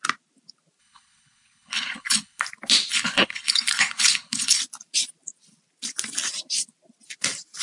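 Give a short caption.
Thick orange clear-base slime being kneaded and pressed by hand, giving clusters of sharp clicks and pops as it is squeezed and stretched.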